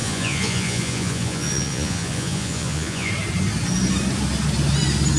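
Steady low rumble of a vehicle engine running nearby, with two short, high, falling chirps about half a second in and about three seconds in.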